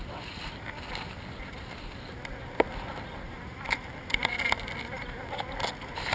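Honey bees buzzing around an opened hive in a wall cavity. Over the buzzing, a metal scraper working honeycomb loose from the wood gives sharp clicks and scrapes: one about three seconds in, then a busy run of them from about four to seven seconds.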